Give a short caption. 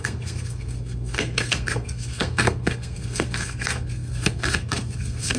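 A deck of divination cards being shuffled by hand.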